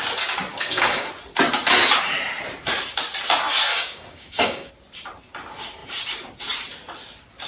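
Irregular knocks and clatters from a stepladder and a long metal shop-light fixture being handled and moved, the loudest knock about two seconds in.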